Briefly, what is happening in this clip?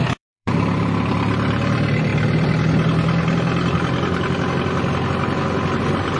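Mahindra Arjun 605 tractor's four-cylinder diesel engine running hard through a tall upright exhaust stack, heard from the driver's seat at road speed.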